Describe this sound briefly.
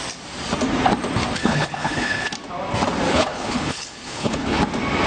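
Multi-spindle automatic screw-driving machine running its cycle: clicking and clattering of the spindles and screw feed.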